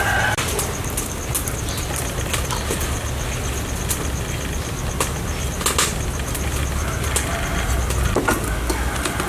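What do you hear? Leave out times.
Chickens clucking faintly in the background, with a few light clicks.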